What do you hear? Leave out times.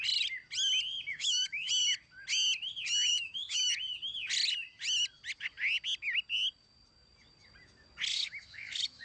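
Chinese hwamei (Garrulax canorus) calling in rapid runs of harsh, scratchy notes mixed with quick whistled phrases. It goes in three bouts.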